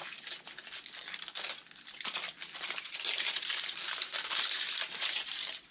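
Crinkly wrapper packaging crackling and rustling as blind-pack minis are unwrapped by hand, with many small sharp clicks mixed in.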